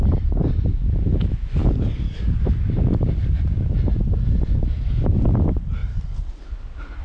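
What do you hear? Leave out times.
A climber's heavy breathing and grunts of effort while climbing a granite crack, in irregular surges. Wind rumbles on the helmet-mounted microphone underneath.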